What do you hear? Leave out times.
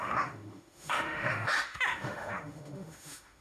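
French bulldog and English bulldog puppy play-fighting.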